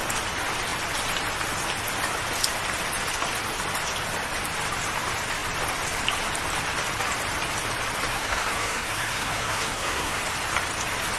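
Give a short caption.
Steady soft rain: an even hiss of falling rain with many small, scattered drop ticks on a surface.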